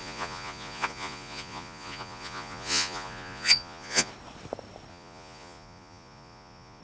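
A metal flip-top lighter is opened with a sharp click and a brief metallic ring, then about half a second later its wheel is struck with a second click to light a cigarette. Faint small clicks and rustles come before.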